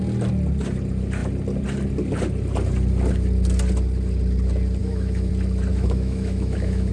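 Small boat's outboard motor running steadily at trolling speed, with scattered short knocks over it.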